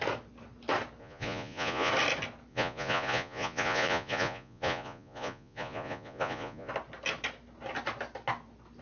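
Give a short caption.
Plastic model-kit sprues being handled and packed back into their box: irregular clicks and clacks of hard plastic parts knocking together, with short bursts of rustling.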